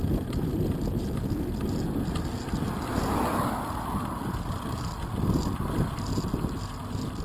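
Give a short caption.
Wind buffeting the microphone of a camera mounted on a road bike, rising and falling in gusts, with tyre noise from rolling on coarse tarmac.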